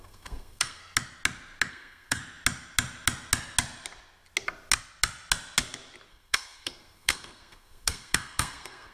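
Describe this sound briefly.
Wood chisel cutting off the glued wooden slivers that plug stripped screw holes in a door hinge: a quick, irregular run of sharp taps and cracks.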